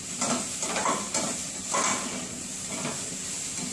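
Perforated stainless steel spoon scraping and clinking against a stainless steel pan as sautéed paneer and bell peppers are stirred, over the sizzle of the frying. The strokes stop about two seconds in, leaving the sizzle alone.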